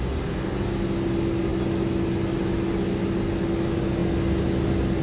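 Airbus A380 jet engines running at taxi power, a steady rumble; a steady low hum sets in about half a second in and holds.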